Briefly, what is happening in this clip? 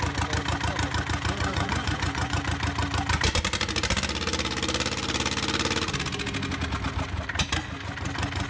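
Hinomoto S107 two-cylinder diesel engine running on a test stand with an even, rapid firing beat.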